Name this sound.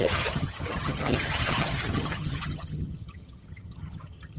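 water splashing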